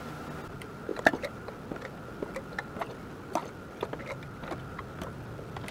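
Light clicks and taps of flat metal canning lids being set down on the rims of filled glass jars, a dozen or so irregular ticks over a faint steady high hum.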